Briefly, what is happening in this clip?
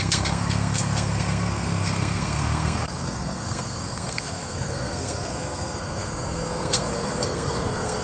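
Crickets and other night insects chirring steadily.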